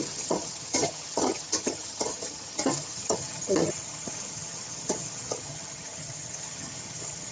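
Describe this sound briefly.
Chopped onions sizzling in hot oil in an aluminium kadai.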